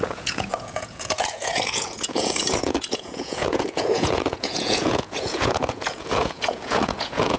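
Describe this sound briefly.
Ice being bitten and crunched between the teeth, close to the microphone: a fast, steady run of sharp cracking crunches with chewing.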